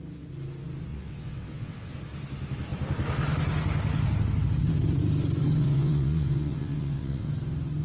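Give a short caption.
A motorcycle engine running nearby.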